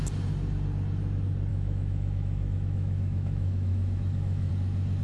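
Holden VY Commodore engine idling steadily, just started and running on a newly fitted manual-transmission ECU that has been linked to the body control module.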